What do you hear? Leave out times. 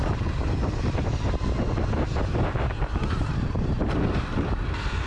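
Wind buffeting the microphone while a Sur-Ron electric dirt bike rides over a bumpy dirt and grass track, its chassis and suspension rattling over the rough ground.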